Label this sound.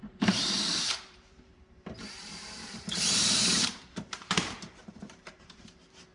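cordless drill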